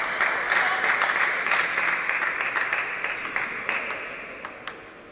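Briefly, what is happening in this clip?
A small crowd in a hall applauding between table tennis rallies.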